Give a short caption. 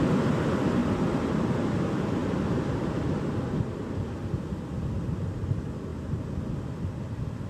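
Pacific Ocean surf washing onto a sandy, rocky beach.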